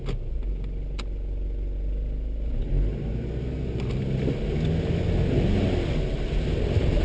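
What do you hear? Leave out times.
A vehicle engine running as it drives a rutted, muddy dirt track, with a few sharp knocks and rattles from the body over the ruts.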